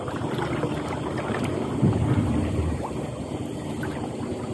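Wind buffeting the microphone over the bay's outdoor water ambience, a steady rough rumble with no distinct event.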